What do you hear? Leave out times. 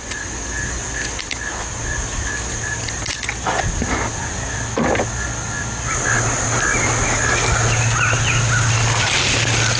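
Outdoor garden ambience: a steady high insect drone, with a dozen or so short sharp clicks and snips scattered through it as garden shears cut peppers from the plants.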